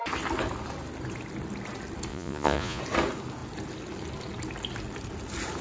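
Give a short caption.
Ghee-rich bread halwa sizzling softly in a kadai as it is stirred, with a few sharp scrapes of the wooden spatula against the pan.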